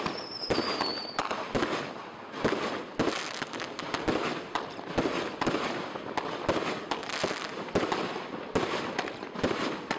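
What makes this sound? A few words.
firework cake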